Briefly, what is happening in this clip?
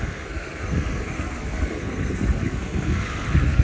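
Shallow seawater washing and lapping at the shore, with wind buffeting the microphone in irregular low gusts.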